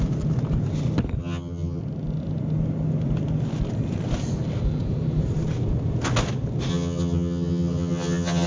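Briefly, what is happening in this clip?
Steady low hum of a supermarket freezer aisle, with scattered short rustles and knocks as frozen-meal boxes are handled at an open glass freezer door.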